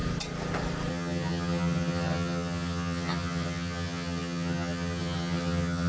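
A small engine running steadily with a constant low hum, under the chatter of people's voices, with a couple of brief clicks.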